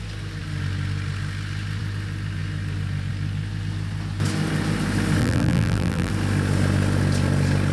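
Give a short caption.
Bobcat CT230 compact tractor's diesel engine running steadily under load while its PTO-driven 60-inch King Kutter rotary mower cuts tall grass. It grows louder as the tractor approaches and passes close by.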